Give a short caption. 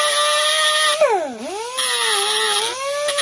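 Air-powered cut-off tool with a small abrasive disc grinding the bottom off the pivot rivet of a car vent window. It gives a high, steady whine with loud air hiss.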